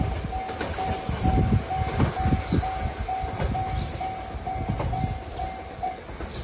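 Railway level-crossing warning bell ringing in an even beat, about two dings a second, stopping about five and a half seconds in. Under it, the rumble and wheel knocks of a JR Shikoku 8000 series limited express electric train fade as it runs away down the track.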